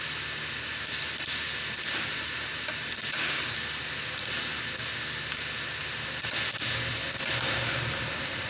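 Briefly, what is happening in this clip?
Computer mouse clicking: sharp single clicks at irregular intervals, some in quick pairs, over a faint steady hiss.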